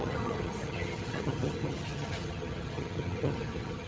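Interior running noise of a Konstal 805Na tram: a steady low rumble with a constant thin hum over it.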